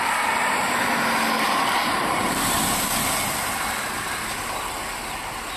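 A distant passing train, its running noise and hum fading away as it recedes.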